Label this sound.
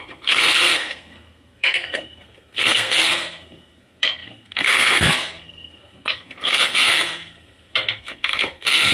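drill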